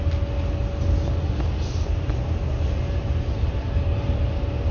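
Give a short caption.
Steady low rumble of shop background noise with a faint constant hum and a few faint clicks.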